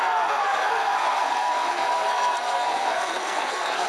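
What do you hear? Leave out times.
Football crowd cheering a goal.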